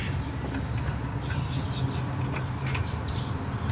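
The Rusi Caruza's engine idling steadily, with a few light clicks and taps over it.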